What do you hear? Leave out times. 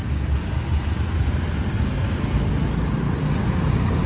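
Ride noise from a two-wheeler moving through city traffic.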